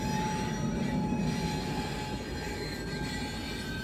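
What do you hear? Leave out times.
Passenger carriages and diesel locomotives rolling past, with the low rumble of the train and intermittent high-pitched metal squeals from the wheels.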